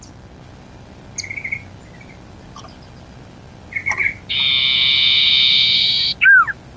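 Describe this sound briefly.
Common iora calling.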